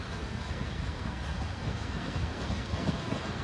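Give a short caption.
Freight cars of a long mixed manifest train rolling past: a steady rumble of steel wheels on the rails, with faint clicking as the wheels cross rail joints.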